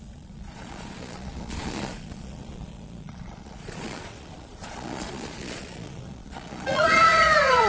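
Steady low rumble with gusts of wind noise and sea surf by the boats. About seven seconds in, a loud set of overlapping pitched tones starts suddenly and slides downward in pitch.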